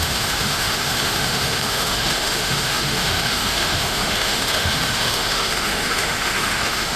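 Tomato-and-spice masala frying in oil in a kadai, a steady sizzle: the masala has been fried until the oil separates.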